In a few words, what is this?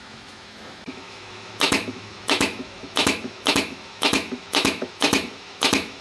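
nail gun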